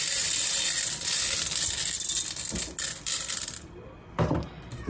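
Dry cat kibble poured from a plastic cup onto a metal tray: a dense rattle of pellets hitting and skittering on metal for about four seconds. Two dull thumps follow near the end.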